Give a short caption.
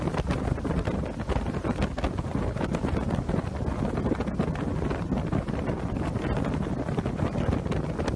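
Hurricane-force wind blowing hard over a phone microphone, a continuous dense rumble and rush that never lets up, with wind-driven rain.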